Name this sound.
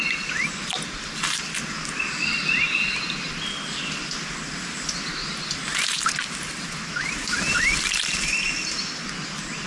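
bird bathing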